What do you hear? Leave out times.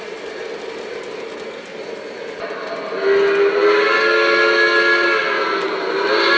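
Lionel Legacy Pennsylvania Railroad B6sb O-scale steam locomotive running steadily on the layout's track.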